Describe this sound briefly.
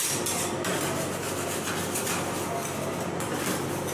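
Metal spatula scrapers chopping fruit on a frozen steel ice-cream-roll plate.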